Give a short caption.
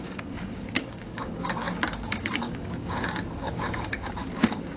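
Irregular clicks and rattles of small plastic plugs and wires being handled and pushed together on a model plane's receiver and camera wiring.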